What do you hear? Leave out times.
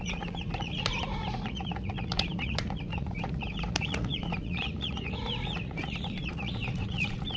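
A group of chicks peeping constantly while they feed: a dense chorus of short, high, falling chirps, with an occasional lower cluck mixed in.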